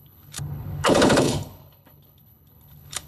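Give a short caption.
Bursts of fully automatic gunfire. First come about six short bursts from a rifle at an indoor range.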